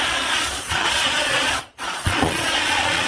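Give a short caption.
Electric drill boring a hole in wood.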